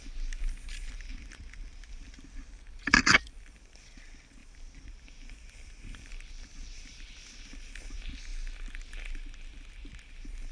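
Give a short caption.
Snowboard sliding and carving through deep powder snow with a steady hiss, and wind rumbling on the camera microphone. A few sharp knocks stand out.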